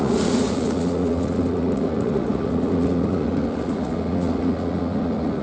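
Steady ventilation fan hum in a small restroom, with a brief light rustle of handling noise about half a second in.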